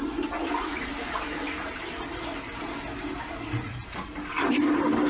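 A toilet flushing: water rushing and swirling down the bowl, louder near the end.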